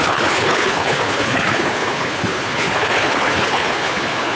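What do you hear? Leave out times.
Steady rushing hiss of outdoor ambience.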